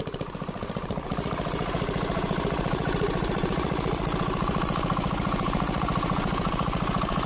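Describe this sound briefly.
Small single-cylinder diesel engine driving an irrigation water pump, firing after hand-cranking.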